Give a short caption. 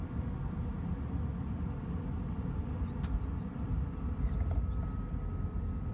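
Airbus A320ceo landing, heard from inside the cabin over the wing.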